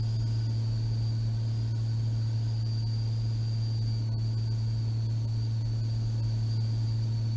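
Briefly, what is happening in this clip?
Mooney Ovation 3's six-cylinder Continental IO-550 engine and propeller running at a steady power setting, heard from inside the cockpit as an even low drone with a thin, steady high whine above it.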